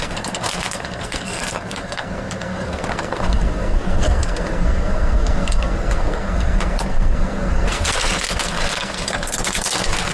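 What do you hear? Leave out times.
Plastic bags rustling and crinkling in several bursts as shredded cabbage and tempura scraps are tipped out, between them chopsticks clicking and scraping against a metal mug as okonomiyaki batter is stirred.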